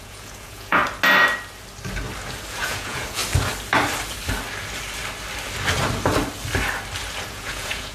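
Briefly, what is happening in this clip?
A wooden spatula stirring and tossing spaghetti carbonara in a hot non-stick frying pan: irregular scrapes and taps against the pan over a light sizzle.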